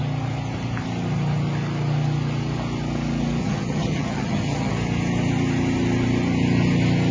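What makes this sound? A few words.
engine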